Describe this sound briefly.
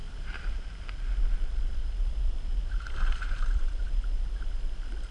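Wind rumbling on the microphone and small lake waves lapping against an aluminium fishing boat, with a faint steady whine and a few light knocks.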